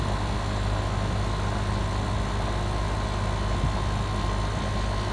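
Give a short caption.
Outdoor air-conditioning condensing unit of an R-410A split system running: the compressor and condenser fan give a steady low hum with a faint constant whine above it. The system is running low on refrigerant charge.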